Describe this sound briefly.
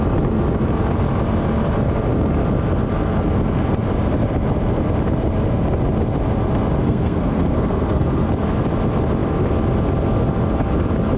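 Honda Foreman ATV's single-cylinder four-stroke engine pulling away.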